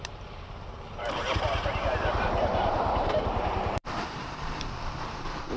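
A 1982 Honda Ascot's single-cylinder engine pulling away and getting up to speed, with wind and road noise rising from about a second in. The sound drops out for an instant about four seconds in.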